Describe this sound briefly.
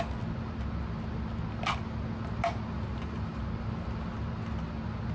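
Hard plastic clicks as the back cover is fitted onto a Kit-Cat Klock.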